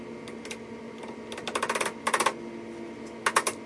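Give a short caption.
Quick light taps of a soft-faced mallet driving a new seal up into the caster fork bearing bore of a zero-turn mower's frame arm.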